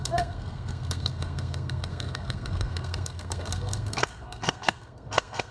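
Airsoft guns firing: a fast run of light, evenly spaced shots, about seven a second, then louder shots in irregular clusters over the last second and a half.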